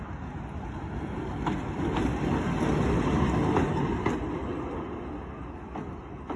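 Double-deck electric tram passing close by, its steel wheels rumbling on the rails, with a few sharp clicks over the rail joints. The rumble swells to its loudest about halfway through as the tram goes past, then fades as it moves away.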